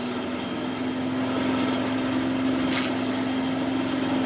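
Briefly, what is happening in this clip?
Small gasoline engine running steadily at a fixed speed, driving a livestock-feed chopper.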